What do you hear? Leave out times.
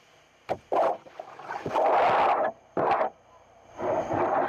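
Irregular scraping, pulling and knocking as a large catfish is handled and skinned by hand on a table: short noisy strokes of varying loudness, one after another, with sharp knocks in between.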